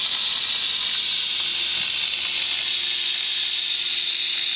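Oxy-fuel cutting torch on a track-mounted automatic cutting machine giving a loud, steady hiss as it cuts steel. A faint steady hum joins it about one and a half seconds in.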